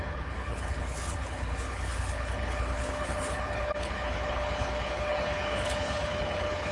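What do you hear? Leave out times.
FS D.445 diesel-electric locomotive approaching at the head of a container freight train, its diesel engine droning steadily and slowly growing louder as it nears.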